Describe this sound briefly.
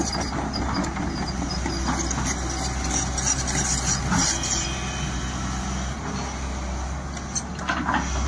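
Tata Hitachi crawler excavator's diesel engine running steadily as it digs, with a low hum throughout and occasional sharp knocks.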